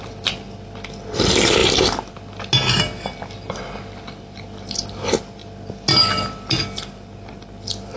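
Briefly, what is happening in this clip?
Eating soup with a metal spoon: the spoon clinks against the bowl, with sipping and chewing sounds in irregular bursts.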